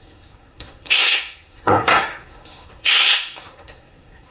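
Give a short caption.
Turned hardwood chair legs knocking against a wooden chair seat and workbench as they are handled and laid down: a series of sharp wooden knocks at irregular intervals, some in quick pairs.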